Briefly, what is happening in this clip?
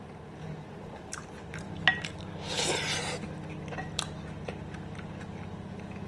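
Close-miked chewing and biting of sausage.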